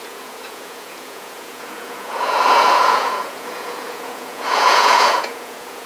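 A person breathing out through the nose twice, each breath lasting about a second and a couple of seconds apart.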